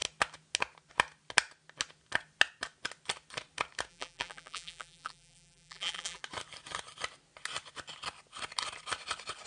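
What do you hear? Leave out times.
Plastic spatula scraping and chipping pressed highlighter powder out of its plastic compact pan.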